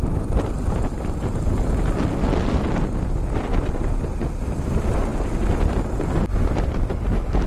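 Wind rushing over the microphone of a BMW R 1250 GS Adventure on the move, with the bike's boxer-twin engine running low underneath. A steady, unbroken noise with a few faint knocks.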